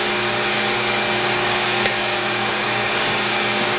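Steady background hum and hiss, with one faint click about two seconds in.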